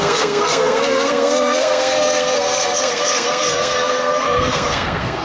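Fuel-powered RC model speedboat running flat out, its small combustion engine giving a high, steady note that wavers as the boat turns, then fades about four and a half seconds in as it runs away.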